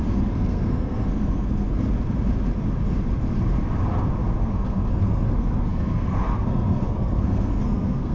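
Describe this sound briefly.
A car being driven at a steady pace, its low road and engine rumble heard from inside the car.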